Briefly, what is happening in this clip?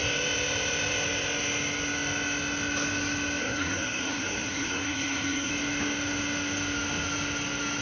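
LPG forecourt dispenser pump running with a steady, even hum while gas is pumped into a vehicle's LPG tank, which is not yet full.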